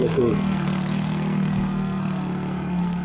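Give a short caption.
An engine idling with a steady low hum, with a man's voice heard at times over it.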